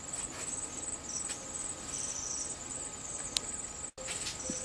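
Crickets chirring steadily, a continuous high-pitched pulsing trill, with a faint click about three and a half seconds in.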